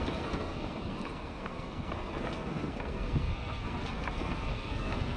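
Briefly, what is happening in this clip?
Bajaj Pulsar NS200 single-cylinder motorcycle ridden over a rough dirt track: a steady rumble of engine and road noise, with wind buffeting the camera microphone and scattered knocks from the bumpy surface.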